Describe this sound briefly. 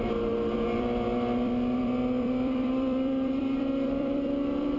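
Race car engines heard from inside the cockpit at racing speed: a steady, high engine note that dips and climbs again a few times as the driver lifts and shifts.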